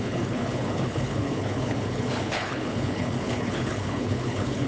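Steady, loud hum and rumble of a commercial kitchen's ventilation, with one short scrape or knock about halfway through.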